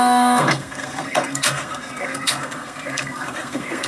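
Brother PR655 six-needle embroidery machine starting a stitch-out: a steady whine that stops under a second in, then the machine stitching at speed with a quieter running sound and scattered light ticks.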